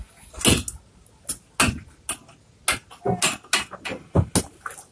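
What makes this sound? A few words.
clicks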